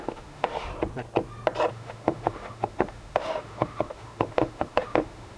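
Chef's knife mincing garlic, ginger and jalapeño on a bamboo cutting board: an uneven run of sharp taps, several a second, with brief scrapes of the blade between them.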